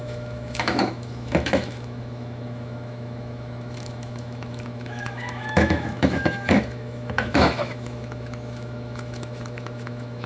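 Clear plastic wrapping crinkling and button clicks as a sealed remote control is handled and pressed, with a few sharper knocks, the loudest about three-quarters of the way through, over a steady low hum.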